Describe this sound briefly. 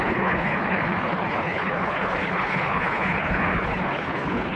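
Jet airliners landing: a steady, loud rush of engine noise.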